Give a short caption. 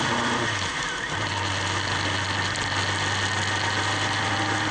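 Motorcycle engine accelerating out of a bend, its pitch rising steadily.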